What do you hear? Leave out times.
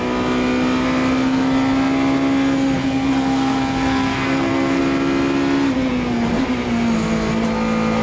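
Ferrari 458 Italia GT3's V8 heard from on board at racing speed. Its pitch climbs and drops sharply at each gear change.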